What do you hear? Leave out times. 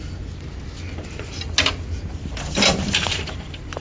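Irregular plastic clicks and knocks of hands working the feed rollers and their latches loose inside an HP LaserJet M712 laser printer's lower paper-tray cavity.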